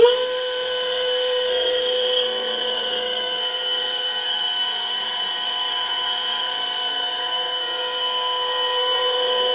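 Forklift truck's lift motor and hydraulic pump spinning up with a quick rising whine, then holding a steady whine as the forks are raised.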